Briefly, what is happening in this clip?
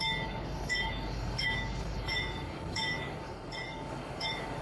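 Subway train running on rails.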